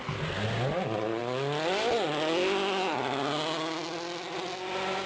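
Citroën C4 WRC rally car's turbocharged 2.0-litre four-cylinder engine at full throttle as the car passes: the revs climb, drop sharply about two seconds in, then hold high.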